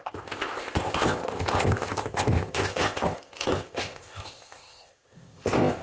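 Cardboard box and plastic packaging tray being handled and pulled apart: irregular scraping, rustling and knocking for about four seconds. Then, after a short lull, a loud thunk near the end as the RC monster truck is set down on the wooden table.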